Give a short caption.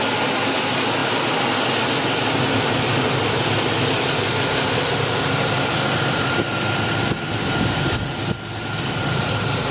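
Newly rebuilt engine of a 1999 Chevrolet Silverado 1500 idling steadily, with a thin steady whine above it. The sound is heard from over the open engine bay.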